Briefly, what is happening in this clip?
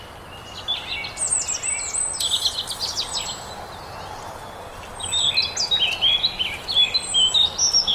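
Songbirds singing in short, repeated warbling and chirping phrases with brief pauses between them, over a faint low steady hum.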